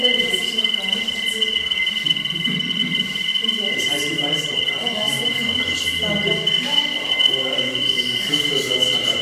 weichselstr, ohrenhoch - passage, by seiji morimoto
01.02.2009 15:45, recording based on a performance by artist seiji morimoto. installation at ohrenhoch, a gallery specialized in sound. people entering the room, talking, microphone close to a little speaker.
Berlin, Deutschland, 1 February 2009